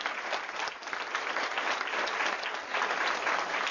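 Audience applauding: many people clapping their hands together in a dense, steady patter.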